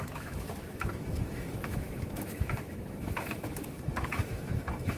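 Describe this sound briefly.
Water splashing and dripping around a small boat as a fishing net is hauled in by hand, with irregular light knocks and clicks over a steady low wash of water and wind.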